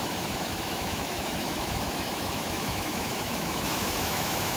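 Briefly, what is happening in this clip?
Steady rushing of spring water spilling over low rock ledges.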